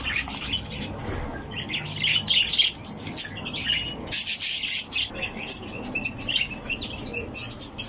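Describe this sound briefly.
A mixed group of caged songbirds (bullfinches, goldfinches and a golden oriole) chirping and twittering in quick, overlapping calls, with occasional wingbeats as a bird flits between perches.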